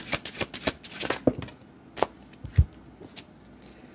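Deck of oracle cards being shuffled by hand: a quick run of card snaps for about a second and a half, then a few single taps.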